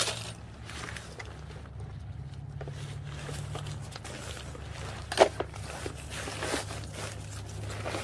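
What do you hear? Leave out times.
Rustling and crinkling of an inflatable decoration's thin nylon fabric and plastic packaging being unfolded and handled, with a few sharp knocks.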